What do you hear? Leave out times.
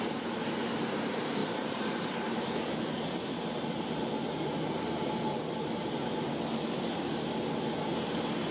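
Cabin noise in a Grumman Tiger light aircraft in cruise: the steady drone of its four-cylinder Lycoming engine and propeller, with rushing airflow.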